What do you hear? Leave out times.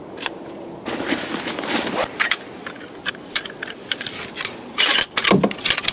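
Ultralight camping cot being assembled.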